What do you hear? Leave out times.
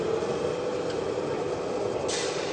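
Radio-controlled tow truck model driving, giving a steady mechanical drone.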